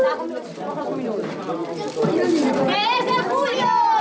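Overlapping voices of children and adults in a crowded room, with high-pitched children's voices calling out in the second half.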